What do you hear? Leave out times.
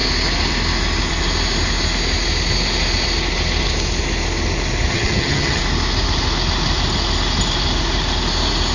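Heavy diesel truck engine idling steadily, most likely the recovery low-loader's tractor unit, with a constant low hum.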